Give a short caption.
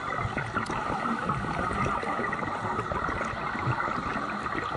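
Muffled underwater noise recorded on a scuba dive.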